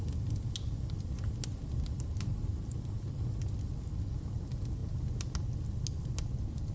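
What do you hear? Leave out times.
Wood fire burning in a fireplace: a steady low rumble with frequent irregular crackles, pops and spits.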